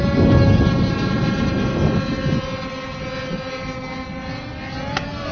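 Engines of two radio-controlled model airplanes buzzing at steady pitches in flight. The higher tone dips slightly and the lower one rises a little about five seconds in. A low rushing noise is loudest in the first second, and there is a single sharp click near the end.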